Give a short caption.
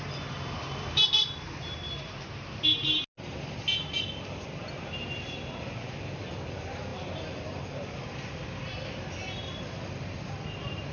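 Busy street traffic with motor scooters and motorcycles running and people's voices in the background.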